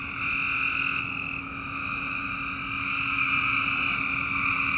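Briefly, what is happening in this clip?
Breeding chorus of many frogs calling at once, a dense, steady din with no single caller standing out.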